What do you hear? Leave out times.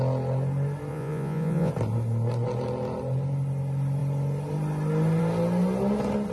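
A lifted Dodge Ram 2500's Cummins inline-six diesel held at high revs through a burnout, its pitch stepping up and down as the throttle changes, over a steady hiss of spinning tyres.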